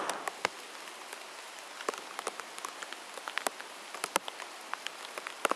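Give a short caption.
Rain in a forest.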